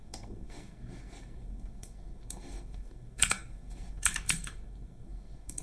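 Computer keyboard keystrokes and mouse clicks: irregular single taps, with a quick flurry of several a little after three and a half seconds in.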